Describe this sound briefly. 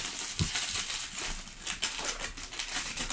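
Foil trading-card pack wrappers crinkling and crumpling in the hands, an irregular run of crackles throughout.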